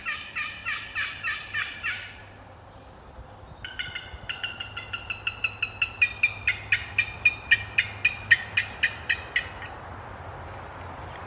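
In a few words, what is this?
turkey call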